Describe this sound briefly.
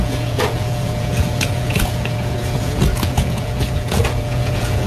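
Knocks and clicks of a live red seabream being handled and killed on a cutting board, over a steady machine hum.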